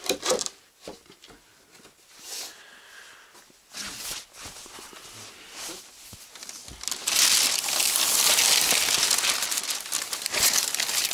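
A plastic carrier bag being handled, rustling and crinkling, loudest for several seconds near the end.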